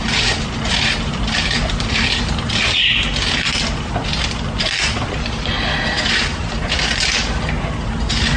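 A knife peeling a lemon: faint, irregular scraping and cutting sounds of the blade through the rind, with scattered light clicks and taps, the sharpest about four and a half seconds in.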